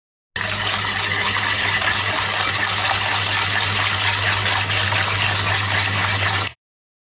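Wire hand whisk beating a wet banana batter in a stainless steel bowl, the wires scraping and rattling against the metal in quick strokes, over a steady low hum. It starts about half a second in and cuts off suddenly near the end.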